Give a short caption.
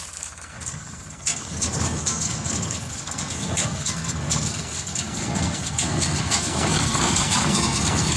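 A tractor-drawn Maschio square baler working through straw: tractor engine and baler machinery running together.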